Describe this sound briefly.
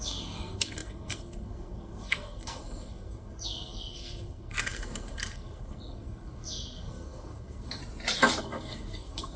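Chicken eggshells being cracked and broken open over a bowl: a few sharp knocks and cracks.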